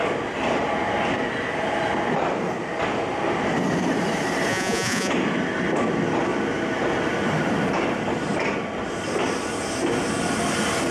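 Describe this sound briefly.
Ohmi Railway 820-series electric train (set 821F) pulling slowly into a station: its wheels clack over the rail joints at a slowing rhythm under a steady running rumble.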